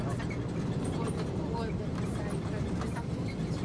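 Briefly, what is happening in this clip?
Cabin noise of a Boeing 777-200 with GE90 engines landing, heard from a window seat over the wing.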